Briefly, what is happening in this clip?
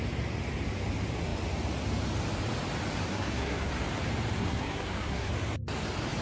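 Waterfall cascading over rocks: a steady, dense rush of falling water, heaviest in the low end.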